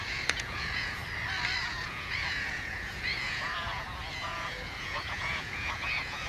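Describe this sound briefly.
Dawn chorus of waterbirds on a lake: many birds calling over one another without a break, with geese honking among them.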